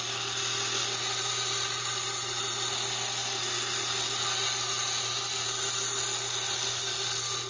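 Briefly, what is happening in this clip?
Small wet diamond-blade saw cutting through an agate: a steady grinding hiss over a constant motor hum.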